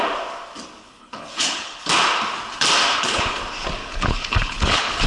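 Ball hockey play on a concrete floor inside plywood boards: sharp cracks of sticks and ball that ring out in the room, followed by a run of quick low thuds and knocks in the second half.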